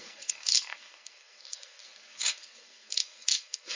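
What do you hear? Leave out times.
Hand scraping and rasping on a workpiece in irregular bursts of strokes, with pauses between them.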